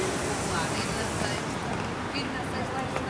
regular platform activity. waiting passengers talking, train arrives and departs on another platform, suitcase wheels rattle, phone conversations.
Lisbon, Portugal